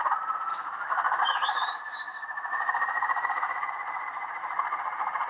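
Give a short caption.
Recorded diesel-engine sound from a Bachmann Class 20 model locomotive's sound decoder, played through its small on-board speaker. The engine beats quickly and evenly under a whine that rises slowly in pitch.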